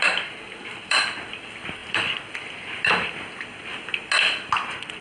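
Metal spoon clinking against a bowl while stirring soya chunks through a thick yogurt-and-spice marinade: about seven sharp clinks, roughly one a second, with soft mixing between them.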